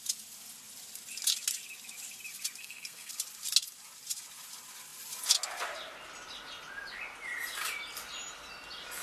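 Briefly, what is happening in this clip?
Fibreglass cloth being handled and cut with scissors: repeated snips and clicks, with the cloth rustling as it is unrolled and laid over the timber.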